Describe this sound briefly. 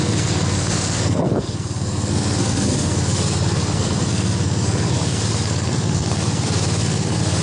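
Small boat's engine running steadily under way.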